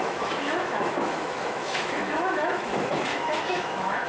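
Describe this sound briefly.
A diesel railcar running along jointed track, heard from the driver's cab.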